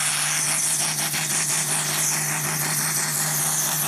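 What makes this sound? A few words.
tractor engine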